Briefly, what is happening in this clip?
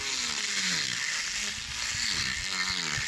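Small cordless electric grass trimmer running and cutting grass, its motor pitch rising and falling again and again as the head is swept into the grass and out.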